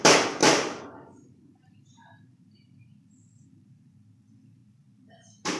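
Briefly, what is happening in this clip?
A toddler's hands slapping the lid of a top-loading washing machine like a drum.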